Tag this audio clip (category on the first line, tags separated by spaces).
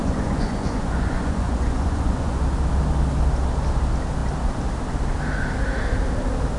Soundscapes > Nature
data-to-sound Dendrophone phenological-recording weather-data modified-soundscape natural-soundscape sound-installation